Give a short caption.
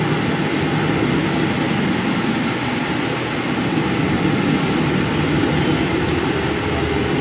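Cabin noise of a Boeing 777-300ER taxiing: a steady rumble and air rush from its GE90-115B engines at low power.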